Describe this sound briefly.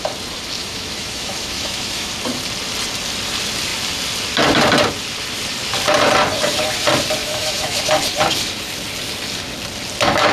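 Shrimp, scallops and crab meat sizzling steadily in butter and olive oil in a frying pan.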